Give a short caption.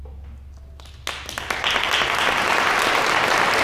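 An audience applauding.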